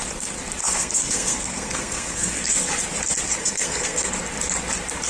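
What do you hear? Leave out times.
Dog chewing and gnawing at a plush toy: faint, irregular small clicks and rustles of teeth working at the fabric and stuffing.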